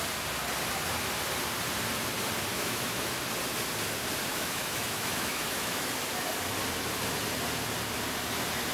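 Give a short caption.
Heavy downpour: a steady, dense hiss of rain pouring onto trees and a flooded street, with floodwater rushing along the road.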